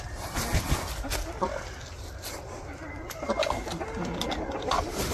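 Penned domestic fowl clucking softly, with short calls scattered through.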